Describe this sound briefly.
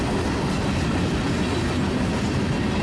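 Freight cars rolling past close by: a steady rumble and clatter of steel wheels on the rails, with faint thin high tones at times, going on without a break.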